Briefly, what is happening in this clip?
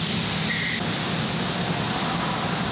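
Steady drone of factory machinery around moulding presses.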